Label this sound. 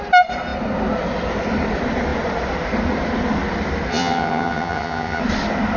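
electric train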